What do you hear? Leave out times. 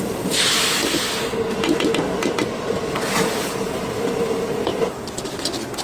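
Battered chicken pieces deep-frying in a pot of oil, a steady sizzle and bubbling.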